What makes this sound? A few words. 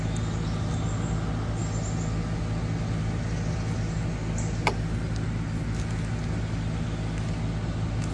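flip-flops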